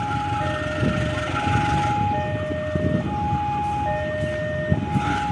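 Railway level-crossing warning alarm sounding its two-tone chime, alternating high and low tones each held a little under a second. Under it is the low rumble of a CC 203 (GE U20C) diesel-electric locomotive running light at slow speed.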